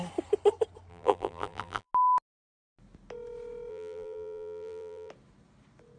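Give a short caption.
Shoes scuffing and slipping on an icy slab in a quick run of scrapes and knocks.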